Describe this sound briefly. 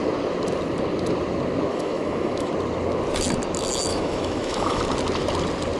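A cast with a spinning rod and reel.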